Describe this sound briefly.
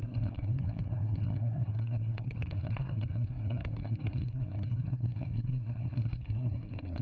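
Steady loud low rumble of a mountain bike ridden over a dirt singletrack, picked up by a handlebar-mounted camera as wind and trail vibration, with frequent small rattles and knocks from bumps.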